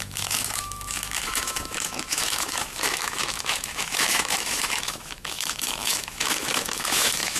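Paper gift wrapping crinkling and rustling in a rapid run of irregular crackles as hands unfold and open a small packet.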